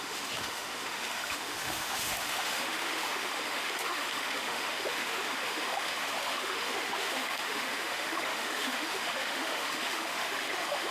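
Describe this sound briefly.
Shallow stream running over rocks: a steady rush and splash of water.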